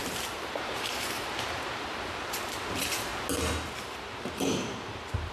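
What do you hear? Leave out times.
Green bananas being peeled by hand: strips of stiff skin cracking and tearing off in irregular short clicks.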